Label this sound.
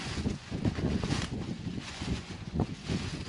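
plastic bag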